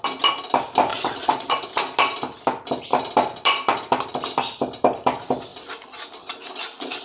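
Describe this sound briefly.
Rapid metal-on-metal clinking and scraping of kitchen utensils: a spoon stirring wheat flour roasting in ghee in a steel kadai, and a pestle striking a small steel mortar.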